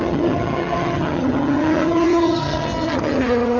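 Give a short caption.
A car engine revving hard as the car accelerates past.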